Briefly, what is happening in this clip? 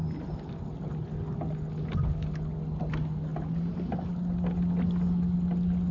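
Bass boat's electric bow-mount trolling motor humming steadily as the boat creeps along.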